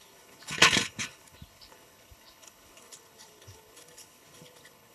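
A brief clatter about a second in, then a fly buzzing faintly in a thin, wavering drone.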